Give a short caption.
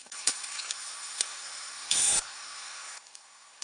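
A cordless power tool, run in four short whirring bursts to spin out bolts. Light metallic clicks and clinks fall between the bursts.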